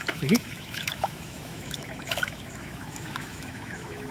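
Shallow floodwater sloshing and trickling around hands working underwater, with a few small splashes and clicks.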